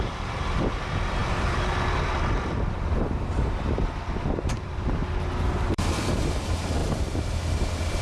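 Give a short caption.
John Deere tractor running steadily with a low hum, driving the grain auger, with footsteps on gravel.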